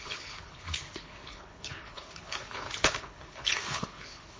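People biting into and chewing burgers, with scattered short crackles and clicks; the loudest come about three seconds in and just before four seconds.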